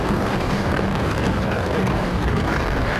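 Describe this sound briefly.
Car engine pulling hard at track speed, heard on board through a small keychain camera's microphone, with road and wind noise and a steady engine note for most of the time.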